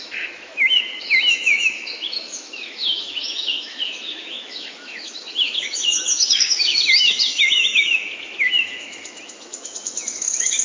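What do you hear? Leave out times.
Birds chirping and singing together, many short calls and trills overlapping.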